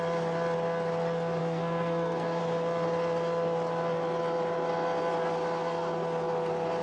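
A telehandler's engine running steadily at a single constant pitch, held up in revs to drive the lift.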